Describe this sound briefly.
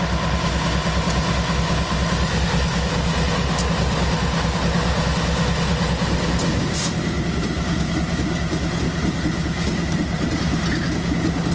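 Union Pacific GE wide-cab diesel locomotives rolling past at a crawl, their engines running with a steady low rumble and even throb, with occasional light wheel clicks on the rails.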